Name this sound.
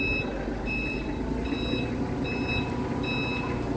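reversing alarm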